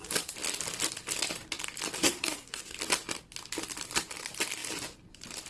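Clear plastic sleeve crinkling and crackling as it is handled and pulled open around a folded piece of linen fabric. The crackles come thick and irregular, then thin out about five seconds in.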